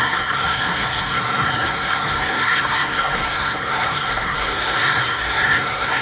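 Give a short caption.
Electric podiatry nail drill running steadily, its whine wavering in pitch as the burr is pressed against the toes to grind down thickened toenail and hard skin.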